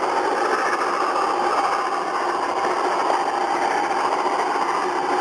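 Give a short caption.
A 750 mm narrow-gauge steam train running, heard from one of its coaches: a steady rumble and rattle of the carriages on the track, with an occasional click.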